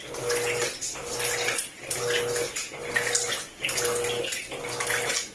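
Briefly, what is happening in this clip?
Electrolux top-load washing machine agitating a heavy king-size blanket in a full tub of water.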